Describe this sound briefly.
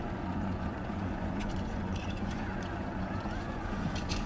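Boat motor running steadily at trolling speed, a low even hum.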